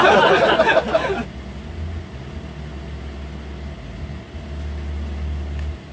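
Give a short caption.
Snow being brushed and scraped off a car, over a low rumble that comes and goes.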